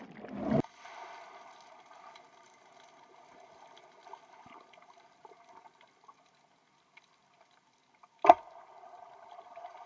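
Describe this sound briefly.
Swimming pool heard underwater through a submerged action camera.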